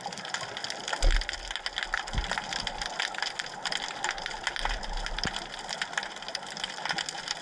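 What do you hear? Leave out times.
Underwater crackle of many fine, rapid clicks, with a few low thumps.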